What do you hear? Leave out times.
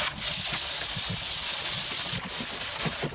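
Primed plywood board being sanded by hand: a scratchy hiss of abrasive on the primer, coming in stretches with short breaks, over small irregular knocks.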